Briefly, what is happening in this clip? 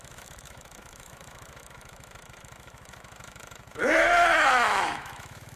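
A vehicle's engine running with a steady low drone while riding.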